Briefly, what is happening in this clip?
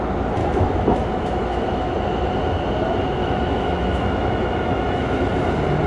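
Tobu 50000-series electric train pulling away and accelerating, heard from inside the passenger car. The VVVF inverter and traction-motor whine climbs steadily in pitch as the train gathers speed, over the wheel and rail noise.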